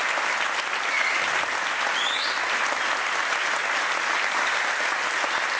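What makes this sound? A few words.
audience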